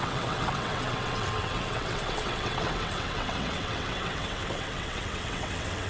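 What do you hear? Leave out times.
A motor vehicle running steadily: a low engine hum under an even rush of road noise.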